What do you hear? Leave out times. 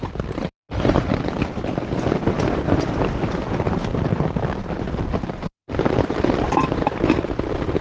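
Steady rain pattering, a dense even crackle of drops.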